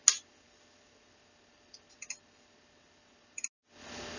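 A few sharp clicks: one louder click just after the start, then two quick double clicks about two and three and a half seconds in. After a moment of dead silence, a steady low hiss of room noise starts about four seconds in.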